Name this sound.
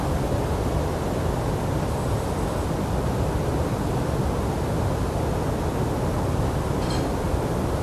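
background noise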